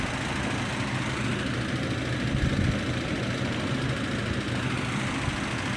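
A steady low hum of running machinery, with a few low thumps about two and a half seconds in.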